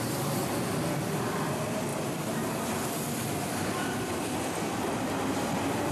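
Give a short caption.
Hanshin 8000-series electric train accelerating out of an underground station.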